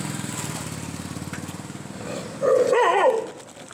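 A dog gives one short, wavering bark about three seconds in, over a low engine hum that fades out during the first two seconds.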